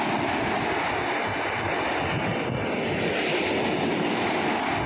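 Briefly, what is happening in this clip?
Small ocean waves breaking and washing up the beach.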